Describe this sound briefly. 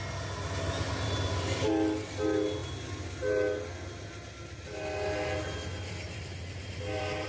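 Train horn sounding a series of short blasts.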